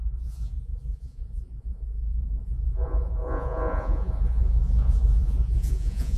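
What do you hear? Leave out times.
A steady low rumble that grows louder.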